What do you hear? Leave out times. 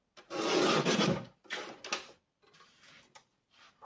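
Paper and craft supplies being handled.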